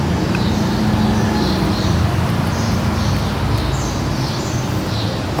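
Steady low background hum with faint, high chirps repeating about once or twice a second.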